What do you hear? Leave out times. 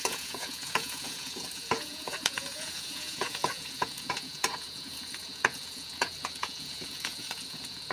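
Sliced onions and garlic sizzling steadily in hot oil in a pan while they are sautéed toward golden brown. Over the sizzle come sharp, irregular clicks and scrapes of a metal spatula stirring against the pan.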